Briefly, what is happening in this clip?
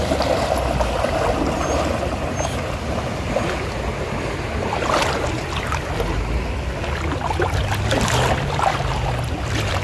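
Shallow sea water splashing and lapping as dogs swim and paddle.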